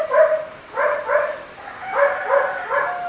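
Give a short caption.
A young woman laughing in several runs of short, quick bursts.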